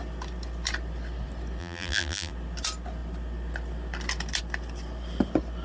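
A Springfield Hellcat pistol being handled, giving a string of scattered sharp clicks over a steady low hum.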